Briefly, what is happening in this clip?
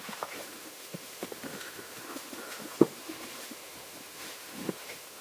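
Mostly near silence, with a few faint, scattered knocks and scuffs: cattle shifting their hooves on dirt.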